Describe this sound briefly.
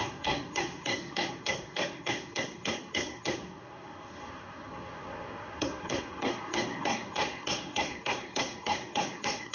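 Claw hammer tapping brake pad pins through a disc brake caliper to seat them.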